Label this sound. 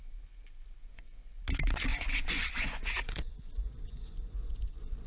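mountain bike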